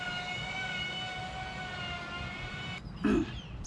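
An emergency-vehicle siren holding a long wail, its pitch wavering slightly. It stops abruptly about three seconds in.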